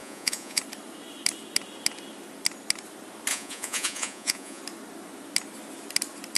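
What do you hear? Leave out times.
Irregular sharp clicks and taps of a stylus on a drawing tablet as an equation is handwritten, over a steady low background noise.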